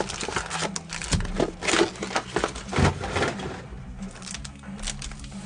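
Sealed foil trading-card packs crinkling and rustling as they are handled out of a cardboard hobby box and laid on a table, with a few sharper rustles about one and a half and two and a half seconds in and quieter handling after that.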